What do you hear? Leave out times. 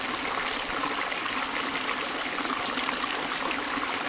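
Shallow water running over rocks: a steady, even rush and trickle.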